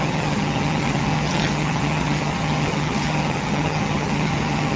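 Steady mechanical hum with a hiss of background noise, unchanging throughout, and a faint knock about one and a half seconds in.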